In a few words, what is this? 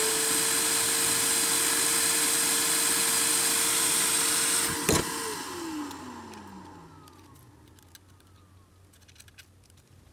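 electric motor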